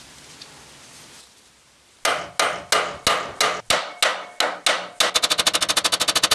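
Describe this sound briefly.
Light clicks of small metal parts being handled and fitted on a steel helmet.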